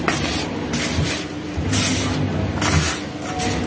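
Hand mixing a dry vada mix of maida, semolina, rice flour and onion in a steel bowl: a rhythmic gritty rustle, about two strokes a second.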